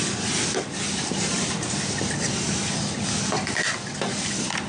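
Hand iron pressing and sliding over cotton fabric on a wool pressing mat: soft rubbing with a few light clicks and knocks.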